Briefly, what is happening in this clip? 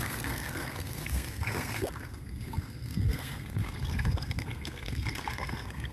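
Wind rumbling on a phone microphone outdoors, with a few dull thumps.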